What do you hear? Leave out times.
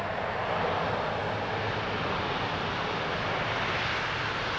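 A twin-engine jet airliner climbing away after takeoff.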